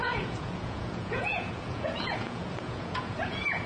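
A small animal crying out in short calls, about four of them spread roughly a second apart, each bending up and down in pitch.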